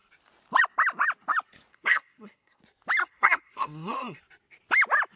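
Small dogs yipping excitedly at an armadillo cornered in its burrow: short, high yips in quick bursts, with one longer, lower call about three and a half seconds in.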